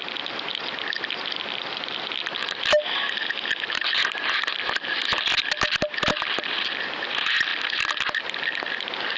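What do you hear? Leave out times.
Underwater ambience heard through a fishing camera's housing: a dense, steady crackling hiss.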